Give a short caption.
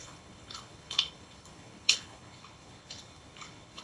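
A person chewing a soft chocolate-and-cheese-filled bread roll: faint, irregular mouth clicks and smacks, a few of them louder.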